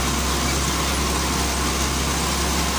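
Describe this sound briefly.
Tractor's diesel engine running steadily under load while pulling a disc harrow across the field, heard from inside the cab as a constant low drone.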